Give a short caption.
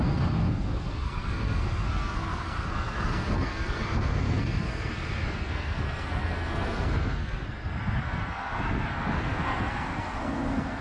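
Road traffic: double-decker buses and cars driving past, a continuous mix of engine hum and tyre noise.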